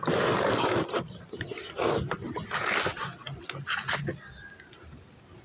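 Rustling, scraping and light clicks from a battery knapsack sprayer's shoulder strap being moved against its plastic tank. The sounds are irregular and stop about four seconds in.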